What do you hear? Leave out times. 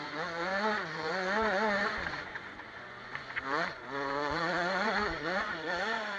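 Motocross bike engine, heard close up from the rider's helmet camera while riding. Its pitch rises and falls again and again as the throttle opens and closes over the track.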